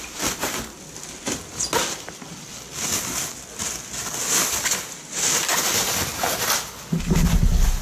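Plastic film and a plastic bag crinkling and rustling as a wrapped piece of meat is handled, with scattered sharp crackles. A low rumble of handling comes in near the end as the meat is lifted.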